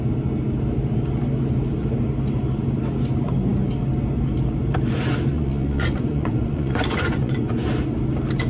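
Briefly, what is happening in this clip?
Checkout counter handling: scattered clicks, rustles and knocks of goods being picked up and bagged.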